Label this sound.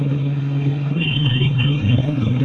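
engine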